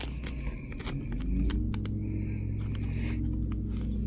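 Topps Chrome baseball cards handled and flipped through by hand: light clicks and slides of the card stock against each other. A steady low hum comes in about one and a half seconds in and holds.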